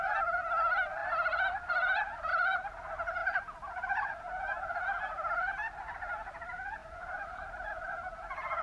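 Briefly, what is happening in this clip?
Mountain brown frogs (Rana ornativentris) calling in a dense chorus: many short calls overlap without a break.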